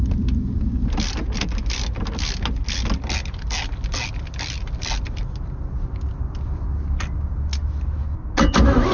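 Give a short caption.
A run of sharp clicks.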